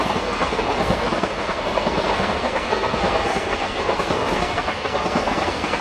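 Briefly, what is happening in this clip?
Freight train of container wagons behind an EF65 electric locomotive climbing a grade.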